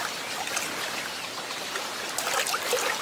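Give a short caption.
Shallow water splashing and trickling around a snowy egret's legs as it wades, stirring the water with its feet to flush prey. Small splashes and drips come irregularly over a soft, steady wash of water.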